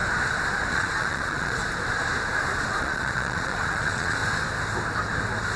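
Steady running noise of a passenger boat under way on the river: its engine hums low beneath the rush of water along the hull.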